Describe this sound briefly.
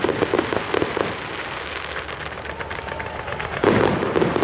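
Fireworks display: aerial shells bursting in a dense barrage of rapid pops and bangs.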